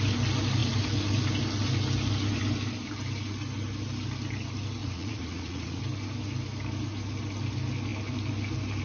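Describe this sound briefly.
Fish frying in hot oil in a frying pan: a steady sizzle, with a steady low hum underneath.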